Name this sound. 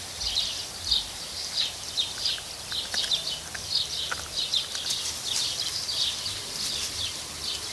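chirping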